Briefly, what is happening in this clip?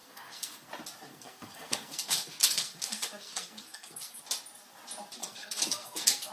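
Two basset hounds play-fighting, with growls, whines and yips mixed with sharp clicks and scuffles as they tussle.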